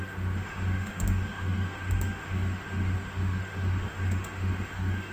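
A few faint computer mouse clicks over a low hum that swells and fades about twice a second.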